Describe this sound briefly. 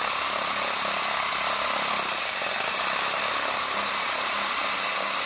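Angle grinder converted to a core drill, its motor running steadily under load as the core bit grinds down into a concrete slab.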